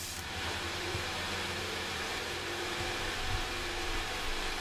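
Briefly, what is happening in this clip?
Large bench grinder's wide abrasive wheel grinding the edge profile of a steel knife blank made from a rasp, a steady high hiss of metal on abrasive.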